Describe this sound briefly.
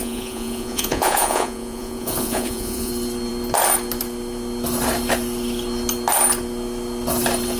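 Henderson powered case trimmer's electric motor running with a steady hum while rifle brass is trimmed case after case.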